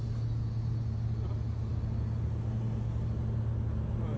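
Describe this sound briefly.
Heavy diesel truck engine idling steadily.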